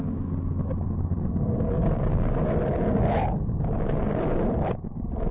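Space-probe data from NASA's MESSENGER mission turned into sound as the 'sound of Mercury': a deep, steady rumbling drone with a low hum underneath. A hiss swells up to a rising whoosh about three seconds in, and the sound breaks off sharply about four and a half seconds in before the rumble returns.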